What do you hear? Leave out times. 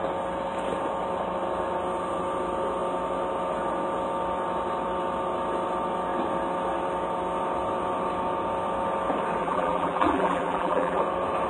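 Steady mechanical hum with several fixed tones, unchanging in level.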